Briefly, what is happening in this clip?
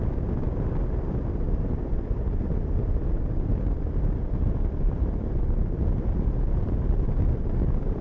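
Wind rushing over a helmet-mounted camera while riding a BMW R1150GS motorcycle, its boxer-twin engine running steadily underneath.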